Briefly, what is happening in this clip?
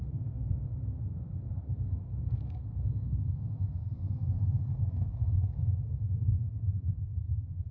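Steady low rumble of a car driving, heard from inside the cabin.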